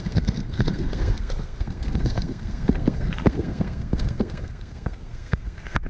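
Mountain bike ridden over a rough dirt and gravel trail: tyres on the gravel and an irregular rattling and knocking from the bike over the bumps, over a steady low rumble.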